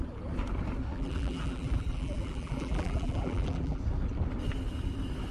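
Wind rushing over an action camera's microphone and mountain-bike tyres rolling over a dirt trail while riding, with a few sharp knocks from the bike going over bumps.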